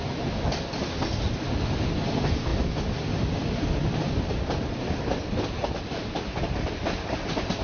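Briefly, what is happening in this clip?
Passenger coaches running at speed over jointed track: steady wheel rumble and clickety-clack with wind rushing past the open window.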